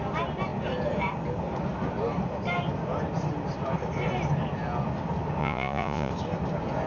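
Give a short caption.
A train running along the track, heard from inside the carriage as a steady low rumble, with people talking over it throughout.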